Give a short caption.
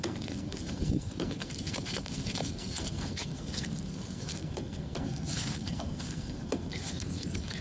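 Hand tools working soil and mulch in a garden bed.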